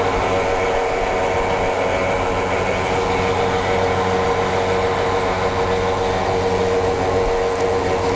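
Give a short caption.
Hero XPulse 200 4V's single-cylinder engine running at a steady cruise under way.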